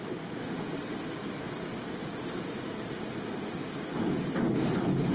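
A springboard diver entering the pool: a splash about four seconds in, lasting around a second and a half, over a steady background rush.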